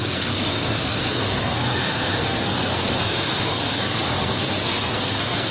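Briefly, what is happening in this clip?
Loud, steady rush of wind and jet-engine noise inside a C-17 Globemaster III's cargo hold with the paratroop door open in flight.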